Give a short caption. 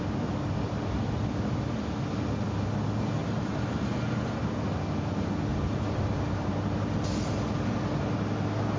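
Air Force One, a VC-25A Boeing 747, with its four turbofan engines at takeoff power as it lifts off and climbs: a steady low jet roar with a constant hum in it.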